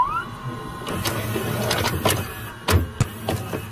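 A videotape machine's mechanism: a motor whirring up in pitch at the start over a low hum, then several mechanical clicks and clunks, the loudest about three seconds in.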